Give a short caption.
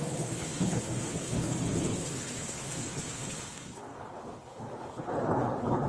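Thunder rumbling in several long rolling peals.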